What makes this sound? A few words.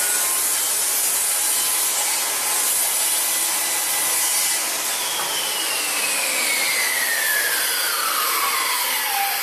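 circular saw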